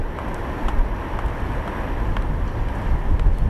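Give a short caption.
Wind rushing and buffeting over the camera microphone in flight under a paraglider, a loud steady low rumble.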